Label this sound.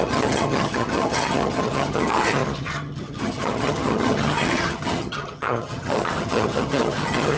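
construction tools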